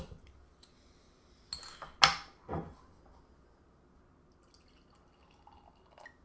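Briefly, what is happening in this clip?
Horchata lager being poured into a glass: a faint steady hiss of liquid, set among sharp clinks and knocks of glass being handled.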